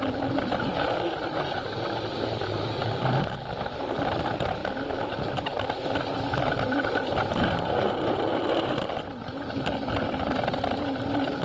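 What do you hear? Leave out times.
Plarail toy train's small battery-powered motor and gearbox whirring steadily as it runs along plastic track, heard close up from a camera riding on the train, with a few sharp clicks as it crosses track joints.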